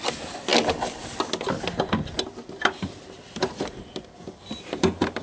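Irregular knocks, clicks and rustling from hands handling a humidifier's power cord and plug, fumbling it into place behind furniture.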